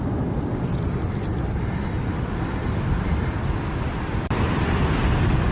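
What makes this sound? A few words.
wind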